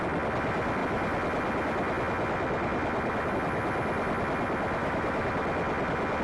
La Galaube-Tarn 81-France / Conspiracy And Crash/Lab01/Install+capt. sonores/Isio4 <++
CONSPIRACY AND CRASH0809022008
>CAPTATIONS SONORES DES FREQ.RADIO AM/ FLUX ALEATOIRE
>ANTENNE RELAI BASE MILITAIRE/
SOUS MARIN/FRANCE
INSTALLATION>
14 February 2008, 10:00